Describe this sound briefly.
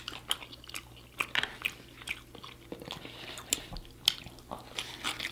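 A person chewing and biting food close to the microphone.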